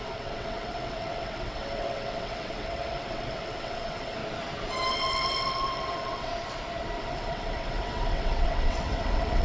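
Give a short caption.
Light-rail tram at an underground stop.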